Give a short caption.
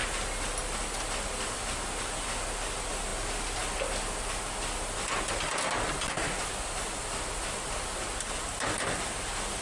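Hand tools clinking and knocking on the metal fittings of a Kaiser rotary screw compressor's oil tank cover as it is taken apart. Scattered sharp clicks.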